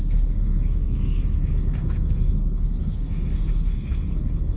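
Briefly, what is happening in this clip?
Insects trilling in one steady, unbroken high tone, the constant drone of a late-season insect chorus, over a steady low rumble with a few faint clicks.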